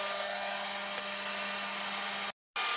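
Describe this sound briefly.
CNC wood router spindles milling wood: a steady motor whine with the rasp of the cutters chewing through the timber.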